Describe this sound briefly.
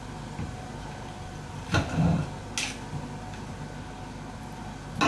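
Knife and fork faintly scraping and clicking on a plate while cutting food.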